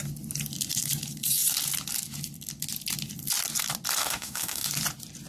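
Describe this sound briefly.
A trading card booster pack's foil wrapper being torn and crinkled in several crackling bursts.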